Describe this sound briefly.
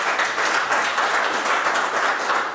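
Audience applauding in a hall, many hands clapping densely.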